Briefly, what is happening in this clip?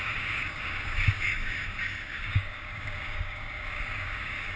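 Skis scraping and hissing over packed snow on a downhill run, with wind rumbling on the microphone.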